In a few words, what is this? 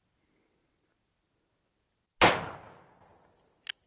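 revolver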